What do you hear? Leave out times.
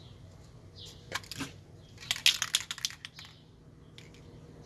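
Aerosol spray-paint can: the mixing ball rattles in quick clusters as the can is shaken.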